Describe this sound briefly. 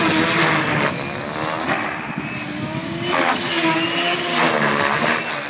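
Gaui X5 electric RC helicopter in flight: the Scorpion brushless motor and main rotor turning at about 2600 rpm head speed make a whine that bends up and down in pitch.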